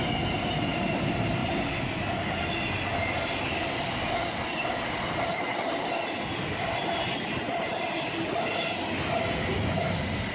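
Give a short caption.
Pacific National intermodal freight train passing close by.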